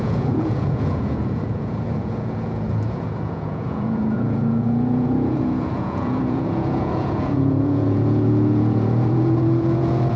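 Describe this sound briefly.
Chevrolet V8 on a race track, heard from inside the car.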